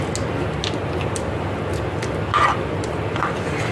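Metal spoon stirring butter and chopped garlic in a ceramic bowl: faint scattered clicks and scrapes, with one louder click about two and a half seconds in.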